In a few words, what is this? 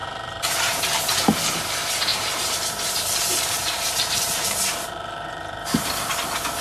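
spray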